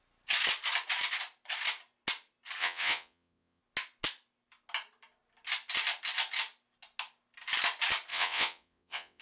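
Century Arms AK-47's action worked by hand in a function check: the bolt carrier racked back and snapping forward and the safety lever clacking. The result is repeated bursts of sharp metallic clacks with short pauses between them.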